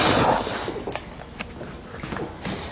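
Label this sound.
drill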